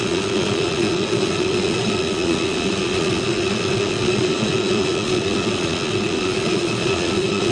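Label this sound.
woodworking machinery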